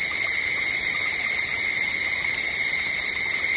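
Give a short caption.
Dense chorus of crickets and other night-singing insects: steady, unbroken high-pitched trills at several pitches at once.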